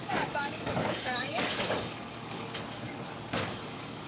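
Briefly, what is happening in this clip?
A garbage truck's engine running steadily, under people talking and laughing, with a few sharp knocks.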